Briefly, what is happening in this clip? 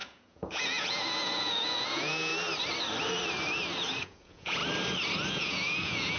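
Power drill boring a hole through a wooden panel, starting and stopping several times.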